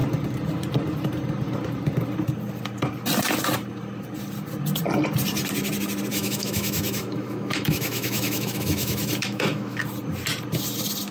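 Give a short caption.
Kitchen handling sounds: scattered scrapes, rustles and clicks as dough is smoothed onto baking paper on a metal tray and dishes are moved. There are a few sharper knocks.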